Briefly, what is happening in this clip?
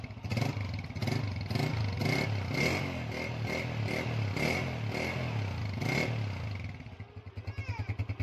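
Honda CG 125's single-cylinder four-stroke engine idling steadily through an aftermarket Iranian (Shirazi) silencer.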